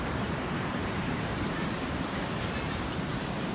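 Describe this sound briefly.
Steady rush of sea surf on the beach, with wind buffeting the microphone.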